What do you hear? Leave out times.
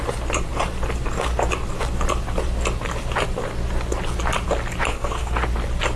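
Close-miked biting and chewing of a spicy grilled chicken skewer: a steady run of many small, sharp mouth clicks and smacks over a faint steady low hum.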